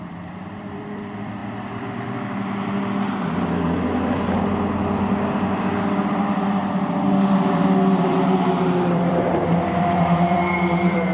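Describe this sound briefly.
Convoy of military vehicles, a truck and wheeled armoured vehicles, approaching on a road, their engines growing steadily louder as they near, with several engine tones layered together.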